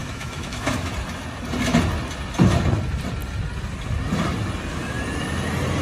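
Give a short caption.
Automated side-loader garbage truck running at idle while its arm lifts and empties carts, with several sharp bangs as the carts are shaken out over the hopper.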